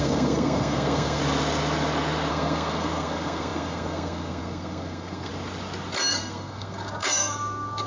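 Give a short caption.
A car passes close by.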